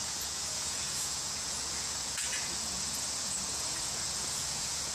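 Crickets chirping steadily in a constant insect chorus, over a steady low rumble, with one brief sharp click about two and a half seconds in.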